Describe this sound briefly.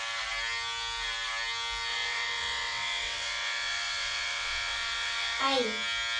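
Electric hair clippers running steadily through a child's haircut, one even electric hum with an unchanging pitch.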